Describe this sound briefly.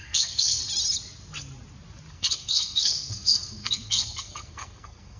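Baby macaque crying.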